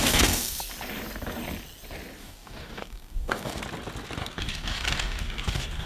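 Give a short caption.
Downhill mountain bikes ridden fast over dirt and roots: tyres crunching and skidding on loose soil, with the chain and frame rattling and knocking over bumps, and swells of rushing noise as riders pass close.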